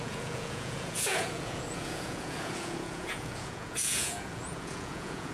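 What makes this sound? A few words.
bus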